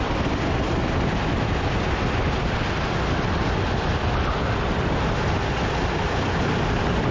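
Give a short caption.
Sodikart rental kart engine running at racing speed, heard from onboard, its faint note shifting in pitch through the corners under heavy wind buffeting on the microphone.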